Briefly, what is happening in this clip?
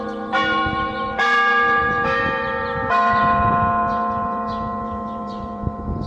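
Church bell tolling.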